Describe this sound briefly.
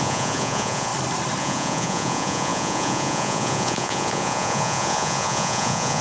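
Prusa Mendel i2 3D printer running a print.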